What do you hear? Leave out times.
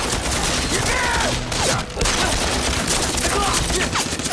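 Heavy, continuous gunfire from many rifles at once: overlapping shots with no break, a sustained battle fusillade.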